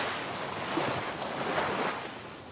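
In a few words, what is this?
sea waves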